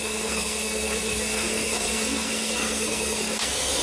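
Electric mixer running steadily with a low hum, its beaters turning in a bowl of cake batter. A sharp click comes about three and a half seconds in, and the hum's tone changes after it.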